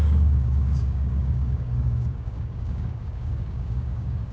eka joins us near the end of the recording and we continue our errand running stardom